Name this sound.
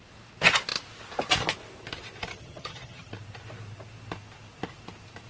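packaging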